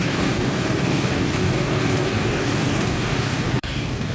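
Steady low background rumble, dropping out for an instant near the end.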